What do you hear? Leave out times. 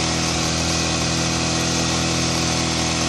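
Snowmobile engine running steadily under way.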